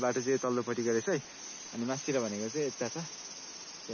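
A steady, high-pitched drone of insects in the surrounding vegetation runs throughout. A man's voice comes in two short, louder phrases over it, in the first second and again near the middle.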